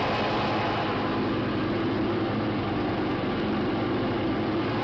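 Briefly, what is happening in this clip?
A 1990 MTD lawn tractor's 12 hp Briggs & Stratton Industrial/Commercial engine running steadily at mowing speed with the deck blades cutting grass.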